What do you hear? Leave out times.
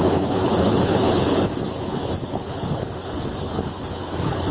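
Ocean surf breaking and washing up a sand beach, a steady rushing noise, with wind buffeting the microphone. The sound changes abruptly a few times.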